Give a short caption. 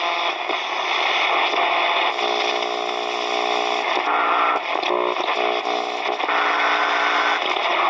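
Shortwave static and hiss from a 1970 Hitachi Hi-Phonic WH-888R portable radio's speaker as the dial is turned.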